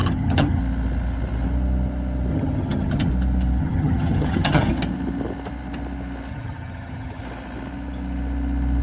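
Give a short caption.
Volvo ECR58 mini excavator's diesel engine running while the boom, arm and bucket are worked hydraulically, its loudness dipping and rising with the load.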